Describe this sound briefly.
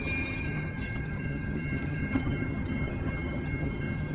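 A train on the move.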